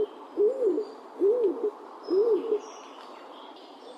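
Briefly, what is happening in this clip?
Stock dove cooing.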